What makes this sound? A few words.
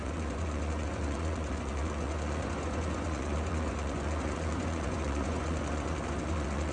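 car engine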